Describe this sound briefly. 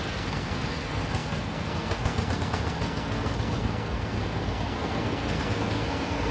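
Vintage tractor engines running as a procession of tractors drives slowly past.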